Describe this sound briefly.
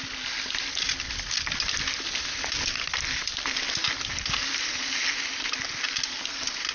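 Mountain bike rolling fast over a dirt and gravel trail: steady tyre noise with frequent sharp clicks and rattles from the bike over bumps.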